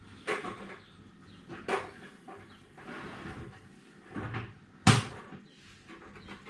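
A few scattered knocks and clunks from home-brewing gear being handled and set down, the loudest a sharp knock about five seconds in.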